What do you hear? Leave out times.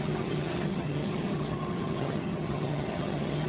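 Düsseldorf Airport SkyTrain suspended monorail running along its elevated guideway, heard from inside the car: a steady rumble with a drive whine held at one pitch.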